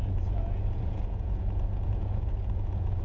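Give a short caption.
Polaris Ranger XP 1000 Northstar UTV's twin-cylinder engine and drivetrain running steadily at low speed over rough field ground, heard inside the enclosed cab.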